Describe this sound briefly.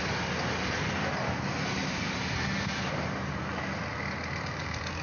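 Hydraulic excavator's diesel engine running steadily, with scattered short knocks.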